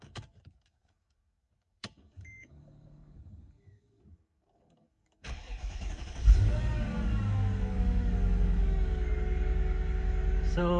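Mercedes CLK500's M113 V8 being started: a few clicks and a short beep as the ignition comes on, then the starter cranks about five seconds in and the engine catches, its revs falling from the start-up flare to a steady idle.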